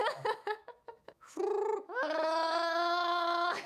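A human vocal impression of Chewbacca's Wookiee roar: after a few short throaty sounds, one long, steady, high howl of about a second and a half that rises at its onset.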